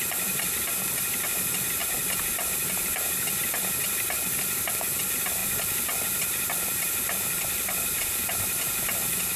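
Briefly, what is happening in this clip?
Model steam engine running steadily and driving a small generator by belt: a continuous hiss with a regular, light ticking.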